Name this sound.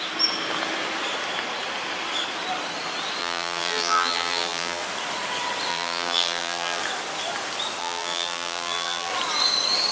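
birds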